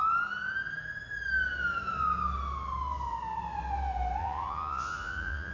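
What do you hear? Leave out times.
Emergency vehicle siren sounding a slow wail.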